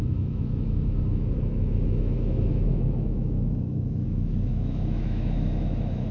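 Deep, steady rumbling drone made of several held low tones, swelling slightly midway.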